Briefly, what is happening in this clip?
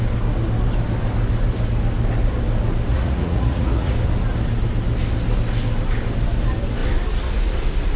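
Car ferry's engines running on board in a steady low drone.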